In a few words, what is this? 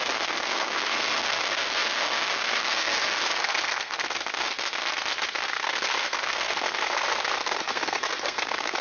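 firecrackers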